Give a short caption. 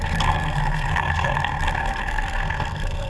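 Road and traffic noise from a moving recumbent trike in city traffic.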